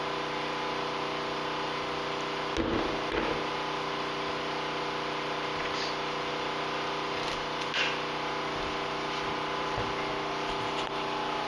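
Steady mechanical hum with several fixed pitches, broken by a few sharp knocks and clunks of parts being handled on the snowmobile. The loudest knock comes about two and a half seconds in, with another just after.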